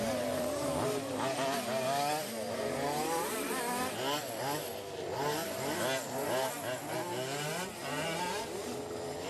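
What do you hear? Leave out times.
Several fifth-scale RC off-road buggies racing, their small two-stroke petrol engines revving up and down and overlapping one another.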